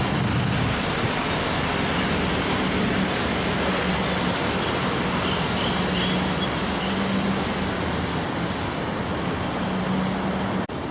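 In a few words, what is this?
traffic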